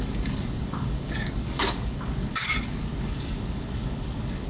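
Stainless-steel thali plates, bowls and tumblers clinking against each other as food is served, a few separate clinks with the loudest clatter about two and a half seconds in, over a steady low hum of dining-room noise.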